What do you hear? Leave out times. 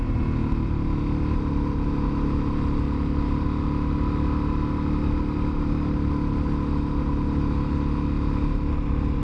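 Suzuki DR-Z400SM's single-cylinder four-stroke engine running steadily while the bike cruises, with heavy wind rumble on the microphone.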